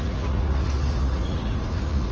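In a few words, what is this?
tapping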